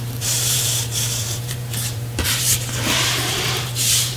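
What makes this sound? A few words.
craft knife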